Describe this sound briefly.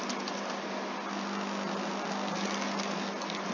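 Computer keyboard typing: a few scattered, faint key clicks over a steady background hiss and low hum.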